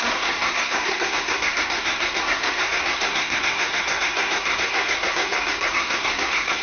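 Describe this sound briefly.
Hyundai Grand Starex's D4CB 2.5-litre diesel engine being cranked by the starter motor in one long, even run without catching.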